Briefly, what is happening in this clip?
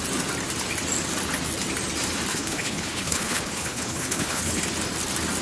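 Horizontal flow-wrap packaging machine running steadily: a constant mechanical clatter with dense, rapid ticking.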